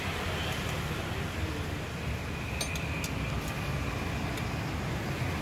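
Honda Vario 150 scooter's liquid-cooled single-cylinder engine, bored up with a 59 mm piston, idling steadily through a CLD Racing C3 round aftermarket exhaust.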